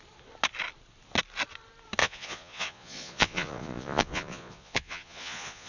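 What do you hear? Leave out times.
Steel shovel scraping into sandy dirt and gravel and dumping it into a post hole around a wooden shed post.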